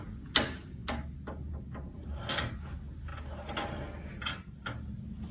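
A series of light, sharp clicks and taps at uneven intervals, about a dozen in all, the loudest two near the start, over a faint low hum.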